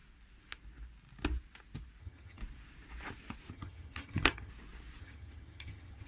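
Tabletop handling noises as crafting tools are put down and picked up, scissors among them, with light clicks and fabric rustle. Two sharper knocks stand out, about a second and a half and four and a half seconds in.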